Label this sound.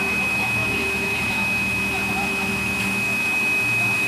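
injection moulding machine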